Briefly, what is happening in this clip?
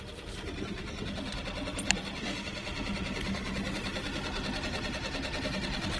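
Small petrol outboard motor pushing a dinghy along, running steadily.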